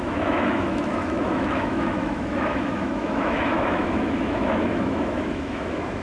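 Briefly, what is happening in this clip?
Airbus A340-600's four Rolls-Royce Trent 500 turbofans at departure climb power, a loud steady jet roar.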